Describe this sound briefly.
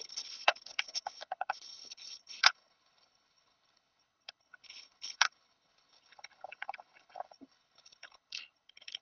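Small metal parts of a Bosch K-Jetronic fuel distributor being handled by gloved hands: scattered light clicks and clinks of metal set down on a towel and wooden bench, with soft rustling in between.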